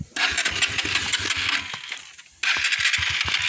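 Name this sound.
motorcycle starter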